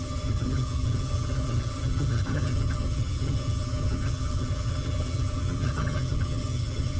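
CNC machining centre milling a small metal engine block: the spindle and cutter run continuously, a low rumble under several steady whining tones, swelling in loudness a few times as the cut goes on.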